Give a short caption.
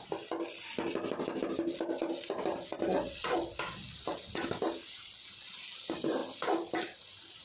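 Metal spatula scraping and clattering against a metal kadai as egg, chicken and vegetables are stir-fried, over a steady sizzle of frying.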